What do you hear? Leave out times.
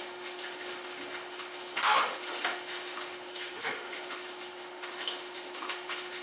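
A steady hum with scattered clicks and knocks.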